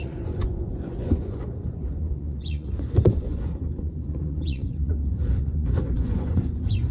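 A small bird chirping outdoors, four short chirps about two seconds apart over faint steady background noise, with one sharp click a little past two and a half seconds in.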